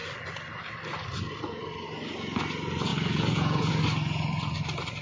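A motor vehicle's engine hum passing on the road, swelling in the middle and then fading, with scattered knocks of a basketball on the concrete court.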